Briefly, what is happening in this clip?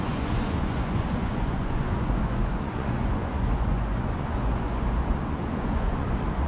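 Steady road traffic on a busy city street: a continuous rumble of cars and other vehicles passing.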